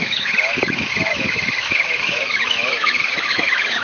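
Electric motor and gear drivetrain of a radio-controlled scale truck whining at a high, wavering pitch under load as it churns through thick mud.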